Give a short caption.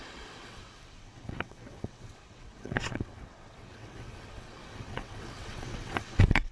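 Ocean surf washing and breaking at the shoreline, with wind buffeting the microphone.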